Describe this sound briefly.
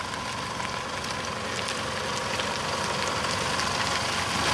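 A Holden Colorado 4WD ute's engine pulling on a muddy track, with its tyres working through wet mud.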